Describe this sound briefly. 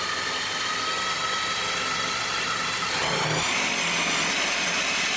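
Corded electric drill boring holes into a wall, running in several long runs with short stops between, its whine shifting in pitch as it speeds up and bites.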